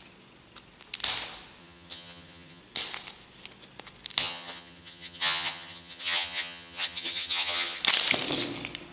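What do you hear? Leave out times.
Printed plastic wrapper being torn and peeled off a plastic surprise egg.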